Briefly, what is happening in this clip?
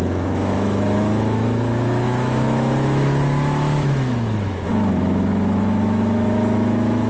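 1966 VW Beetle engine through a dual glass-pack exhaust, first running at low revs.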